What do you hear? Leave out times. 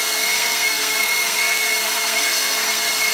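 KitchenAid stand mixer motor running steadily, driving the pasta press attachment as it extrudes spaghetti.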